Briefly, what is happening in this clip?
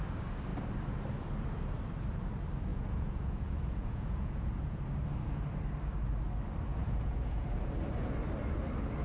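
City street traffic: a steady low rumble of engines and tyres.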